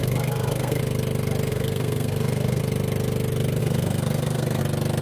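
Outrigger fishing boat's (bangka) engine running steadily at a constant speed, with a fast, even beat.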